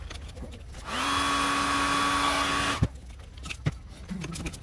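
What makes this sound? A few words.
heat gun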